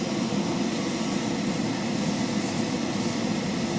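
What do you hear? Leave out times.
Steady whir of a kitchen exhaust fan running over the stovetop.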